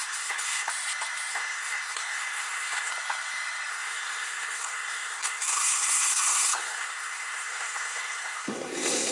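Aerosol can spraying onto a steel auger, a steady hiss with scattered small clicks. About five and a half seconds in, a louder crackling burst of an inverter arc welder striking and running on the auger flight for about a second.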